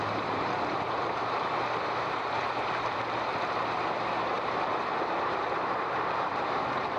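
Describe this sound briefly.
A heavy off-road truck's engine running as it fords a river, a low steady hum under the constant rush of the river water.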